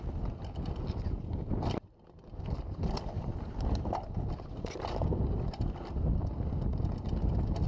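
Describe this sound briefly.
Downhill mountain bike running fast over a dirt trail: wind buffeting the camera's microphone and tyres rumbling, with frequent knocks and clatters from the bike as it hits bumps.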